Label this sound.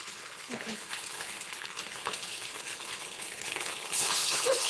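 frying pan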